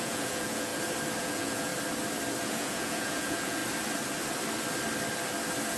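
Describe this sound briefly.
Corn mill machinery running: a steady, loud mechanical noise with a couple of steady whining tones in it. It grows louder.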